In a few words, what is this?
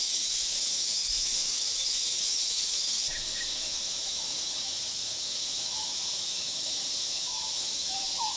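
insects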